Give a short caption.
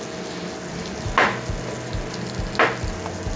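Bacon frying in a pan with a steady sizzle, broken by about six sharp knocks at irregular intervals.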